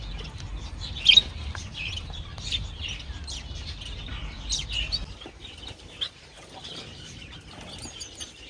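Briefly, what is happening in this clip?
Small aviary songbirds chirping.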